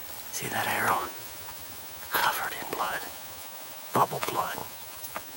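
A man whispering: three short, hushed phrases about a second and a half apart, with little else heard between them.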